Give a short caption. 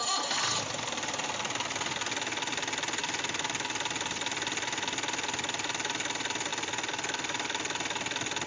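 Diesel engine of a Mahindra Major jeep, running steadily at idle.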